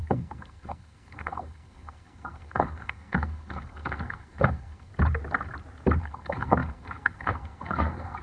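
Kayak paddle strokes: irregular splashes and drips of water, some with a low thump of water slapping a hull close by.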